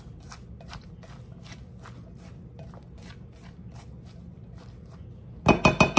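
A spatula stirring salted diced zucchini, onion and bell peppers in a glass mixing bowl, in a steady rhythm of soft scraping strokes, two or three a second. Near the end comes a quick run of loud knocks against the glass bowl that ring out briefly.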